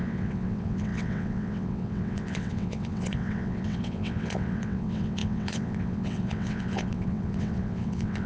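Black foam adhesive dimensionals being peeled from their backing sheet and pressed onto cardstock by hand: scattered faint small clicks and ticks, over a steady low hum.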